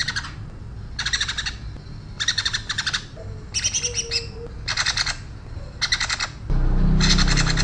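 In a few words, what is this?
leafbird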